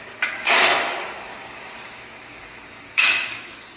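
Manual foot-operated guillotine mitre cutter chopping through wooden picture-frame moulding: a light click then a loud sharp chop under a second in, and a second sharp chop a little after three seconds, each dying away quickly.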